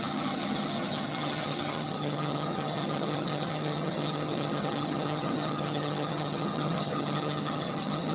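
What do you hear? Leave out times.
Band saw running with its blade cutting steadily through a chunk of burl fed against the fence; the blade is a used one, freshly resharpened.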